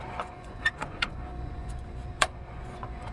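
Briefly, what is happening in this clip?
Scattered clicks, light knocks and rattles of hands handling hardware: a wall-mounted electrical box on an air-conditioner condenser and a plastic organizer box of wire nuts.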